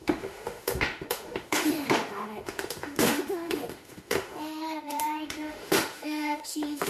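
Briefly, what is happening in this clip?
Plastic capsule packaging of a Pikmi Pops Jelly Dreams toy being handled and opened by hand, with a run of clicks, taps and crackles of plastic and tape.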